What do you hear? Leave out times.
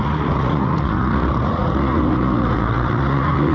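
Motocross bike engine under hard racing throttle, heard from on the bike. The revs rise and fall again and again as the throttle is worked over the rough dirt track.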